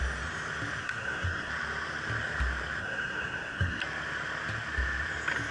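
Wind buffeting an open-cockpit microphone: a steady hiss with irregular low thumps. Two sharp clicks come about half a second in and again about three and a half seconds in.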